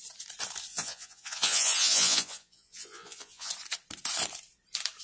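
A Topps sticker packet being torn open, one loud tear lasting about a second starting a little under two seconds in, with crinkling and rustling of the wrapper and stickers before and after.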